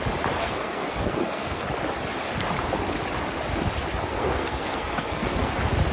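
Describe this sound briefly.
Stream water rushing steadily, with wind buffeting the microphone.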